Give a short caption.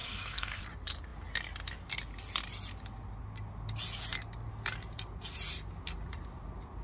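Aerosol spray-paint can hissing in many short bursts and a few longer sweeps as letters are sprayed.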